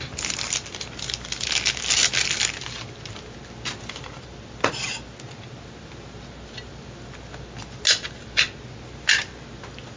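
A foil trading-card pack wrapper crinkling and tearing open for a couple of seconds, followed by several sharp clicks as the chrome cards are handled and squared up.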